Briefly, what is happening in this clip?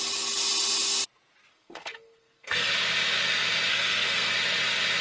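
Wood lathe running with an ash handle spinning, held against hand-held paper for a steady hiss of sanding over the motor's hum.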